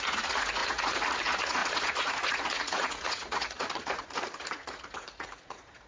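Audience applause: many separate hand claps in quick succession, dying away near the end.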